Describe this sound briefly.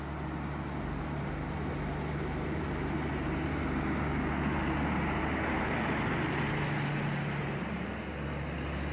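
Heavy diesel tractor-trailers driving past on the road: a Kenworth semi hauling a bulk tanker trailer goes by close.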